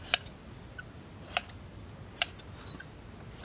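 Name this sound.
shears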